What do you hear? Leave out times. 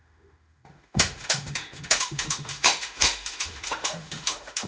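A child waving a flag on a wooden veranda.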